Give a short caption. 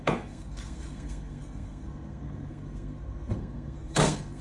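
Large kitchen knife chopping through meat onto a plastic cutting board: six sharp knocks at uneven intervals over a steady low hum.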